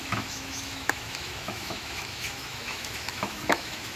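Knife cutting a potato on a cutting board: a handful of sharp, irregular knocks.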